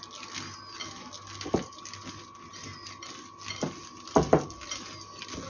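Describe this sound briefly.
A gloved hand kneading crushed roasted peanuts into caramel in a ceramic bowl: soft gritty rustling of the peanut crumbs with a few light knocks against the bowl. A faint steady whine runs underneath.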